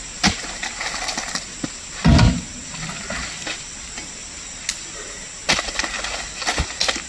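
Oil palm fruit bunches being lifted with a hooked pole and dropped onto a loaded dump truck: scattered knocks and thuds a second or so apart, the heaviest about two seconds in.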